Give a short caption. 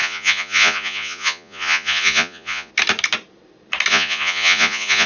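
Typing sound test on a 60% mechanical keyboard fitted with stock, unlubed optical silver linear switches.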